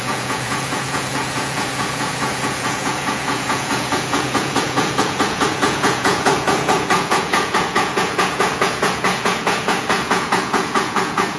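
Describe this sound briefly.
Twin-screw food extruder line running, a steady machine noise with a low motor hum.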